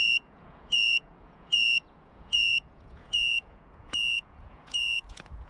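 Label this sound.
drone buzzer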